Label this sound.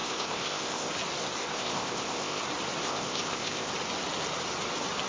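rain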